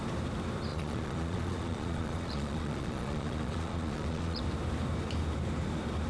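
Open-air ambience: a steady low rumble with a handful of short, high chirps from small birds, spaced a second or so apart.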